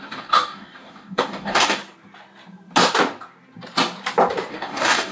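Plastic Nerf blaster being loaded, primed and fired: a string of sharp plastic clacks and snaps, the loudest about two and a half seconds in and again near the end.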